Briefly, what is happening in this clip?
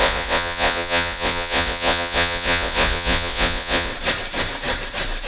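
Fresh ginger root being grated on the smallest holes of a stainless steel box grater.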